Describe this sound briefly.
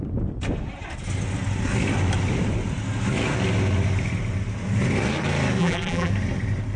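1967 Chevelle SS's 454 cubic-inch big-block V8 revved again and again while parked.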